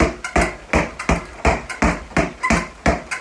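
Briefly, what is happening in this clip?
Boxing gloves repeatedly striking a leather floor-to-ceiling (double-end) ball, its bands tightened so it rebounds quickly.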